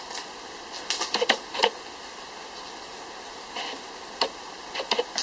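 A few light clicks and taps, a cluster about one to one and a half seconds in and a few more near the end, from hands and a small tool working the lock ring on the fill valve of a BSA Scorpion SE air rifle's air cylinder.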